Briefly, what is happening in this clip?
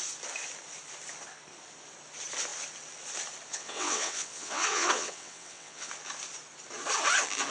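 A fabric fishing vest being handled: irregular rustling and scraping of the cloth, with zippers worked on its pockets and a few sharp clicks.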